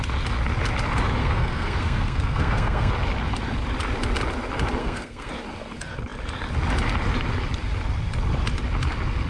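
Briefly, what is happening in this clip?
Mountain bike riding down a dirt trail: wind buffeting the camera's microphone over tyres rolling on dirt, with the bike rattling and knocking over bumps.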